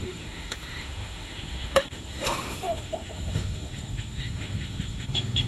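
Birds calling outdoors: rapid series of high chirps at the start and again near the end, a few short low clucks about two and a half seconds in, and a sharp click about one and a half seconds in.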